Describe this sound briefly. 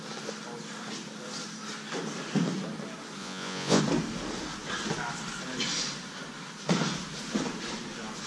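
Two grapplers scuffling on gym mats, with a few sharp thuds.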